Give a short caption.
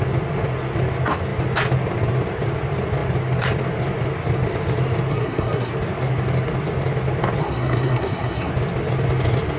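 Hands seasoning raw pork chops on a wooden cutting board.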